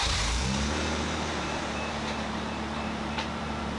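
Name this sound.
car engine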